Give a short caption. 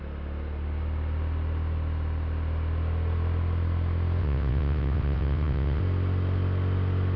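Honda Click i scooter's single-cylinder engine running under way at a steady, low hum.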